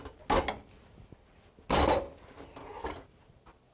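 Heat press being closed on the garment for a brief pre-press and then opened again: two short mechanical clunks about a second and a half apart.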